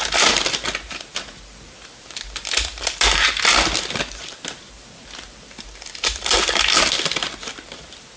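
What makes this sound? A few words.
card pack wrapper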